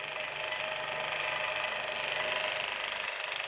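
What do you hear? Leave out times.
Computer-controlled pattern sewing machine running steadily at speed as it stitches a bag panel held in a template.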